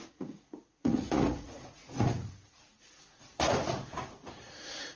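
Black plastic hard tool case being slid out of its cardboard box and set down on a wooden desk: a few light rubs and clicks, then three knocks over about two and a half seconds, the first the loudest.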